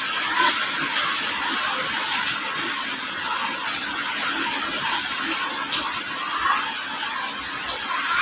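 Steady, even hiss of background noise, with faint scattered clicks from hands handling a phone and a plastic sheet.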